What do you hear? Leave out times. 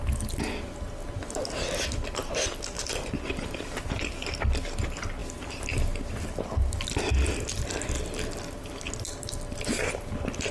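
Close-miked mouth sounds of a person eating.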